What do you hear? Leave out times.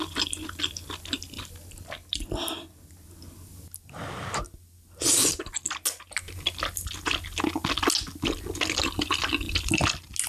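Close-miked eating of malatang: wet chewing and smacking, with slurps as wide glass noodles are drawn from the spicy broth into the mouth.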